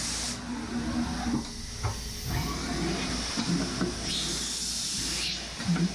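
Datron M8Cube CNC mill during an automatic tool change, with its spindle stopped. Two bursts of compressed-air hiss, one at the start and one about four seconds in, over the whir and knocks of the machine moving at the tool magazine.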